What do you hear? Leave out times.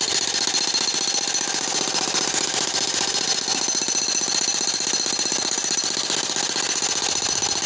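Handheld demolition hammer (jackhammer) breaking rock.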